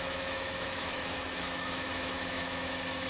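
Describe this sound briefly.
Car engine running at steady revs.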